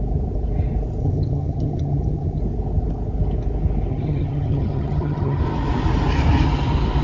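Steady low rumble of a stationary car idling, heard from inside the cabin. Over the last few seconds the hiss of an oncoming car's tyres on the wet road grows louder as it approaches.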